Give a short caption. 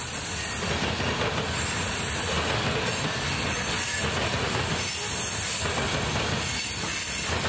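Freight train of covered hopper cars rolling past, its wheels rumbling and clattering on the rails without a break.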